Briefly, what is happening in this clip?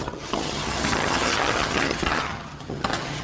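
Rustling and handling noises of a cloth bag being rummaged through, with scattered small knocks and shuffles.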